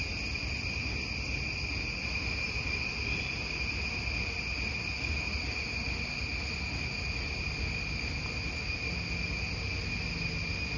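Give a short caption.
Steady, unbroken high-pitched trilling of insects, over a low background rumble.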